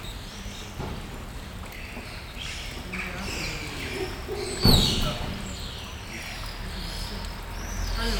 Soundscapes > Urban
20250521 Castelbuono morning pt2
recorded with an Oppo A9 mobile phone between 7:20 and 7:30 a.m. in Piazza Margherita in Castelbuono (PA) on 22 March 2025. The chirping of swallows can be heard. The cries of blackbirds, pigeons and other birds. A few cars pass through the square. One hears the voices of passers-by in the distance. Some laughter of young people passing by. Meowing of stray cats. Employees of the bakery overlooking the square move chairs and tables.
square, italy, birds, early, fountain, morning, freesound20, town